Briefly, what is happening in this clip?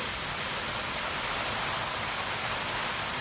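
Torrential rain falling steadily, an even, unbroken hiss.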